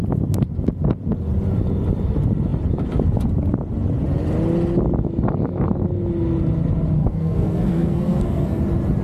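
Low, steady rumble of a vehicle in motion, with scattered sharp knocks in the first half and a droning tone that comes in about halfway through.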